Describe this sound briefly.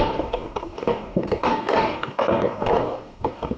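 Cardboard toy box being opened by hand: irregular knocks and taps as the box is handled, with scraping and tearing of cardboard flaps.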